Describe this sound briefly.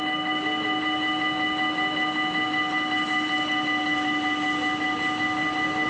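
Dutch level-crossing warning bells ringing steadily and without a break, several bells sounding together on fixed pitches: the crossing is closed and a train is due.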